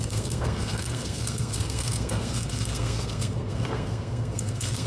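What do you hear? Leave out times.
Gloved fingers rubbing transmission fluid onto a manual-transmission main shaft, with scattered small clicks and taps of metal parts over a steady low hum.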